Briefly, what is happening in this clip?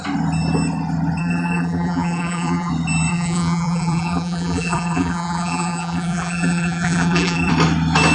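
A heavy-equipment backup alarm beeping steadily at even spacing over the steady running of the John Deere excavator's diesel engine.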